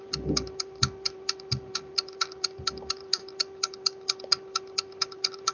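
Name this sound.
timer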